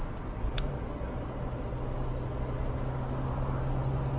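Steady road noise inside a moving car's cabin, with a constant low engine hum; a couple of faint ticks about half a second in.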